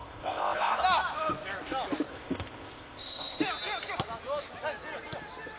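Soccer players shouting short calls to each other across the pitch during open play, in bursts of several voices. About halfway through a thin, steady high tone sounds briefly.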